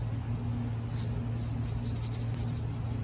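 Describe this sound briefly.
A round paintbrush rubbing acrylic paint onto a canvas in short strokes, faint under a steady low hum.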